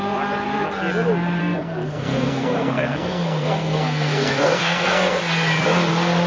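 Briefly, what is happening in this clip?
Historic rally car's engine revving hard under full acceleration up a run of hairpins. Its pitch climbs and drops back again and again as it changes gear and lifts off for the bends.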